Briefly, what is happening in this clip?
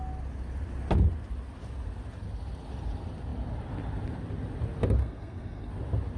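A 2013 Chevrolet Camaro LT's V6 idling with a steady low rumble.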